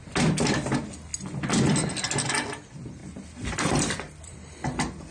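Steel door and latch linkage of a homemade wood gasification boiler being shut and clamped: four sharp metal clanks and rattles, the loudest about one and a half seconds in with a brief ring.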